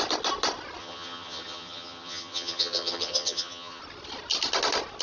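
Rapid light hammer taps on the steel parts of a heavy-machinery chain roller, in quick runs of several strokes: a loud run at the start, softer taps around the middle, and another loud run near the end.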